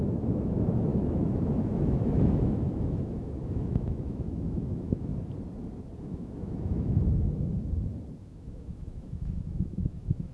Clean Ocean Waves Foley
I created this foley by smoothly touching the microphones windshield!
It works perfectly!
Hope you find it useful!
beach, coast, coastal, sea, seaside, shore, surf, water, wave, waves